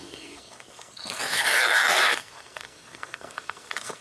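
A banana leaf being torn from the plant: one ripping tear lasting about a second, starting just over a second in.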